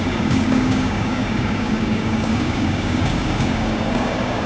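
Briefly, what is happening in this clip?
Belgian SNCB electric multiple unit passing close by.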